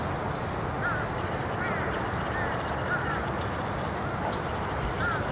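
Birds calling: short, arched chirps repeated about once a second, some in quick pairs, over a steady background rush.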